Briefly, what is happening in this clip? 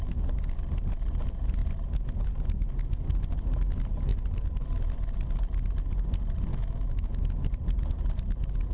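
Steady low rumble inside a car driving on an unpaved dirt road: engine and tyres on the rough surface.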